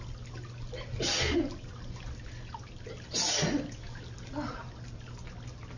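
Two loud sneezes about two seconds apart, followed by a softer third one.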